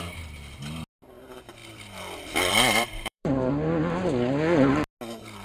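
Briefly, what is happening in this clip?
Off-road race vehicles' engines revving hard as they charge past over rough dirt, the engine note rising and falling sharply again and again as the throttle opens and lifts. The sound comes in several short stretches, each cutting off abruptly.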